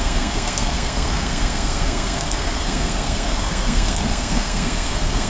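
A few faint computer mouse clicks over low room noise, with a sharper click near the end.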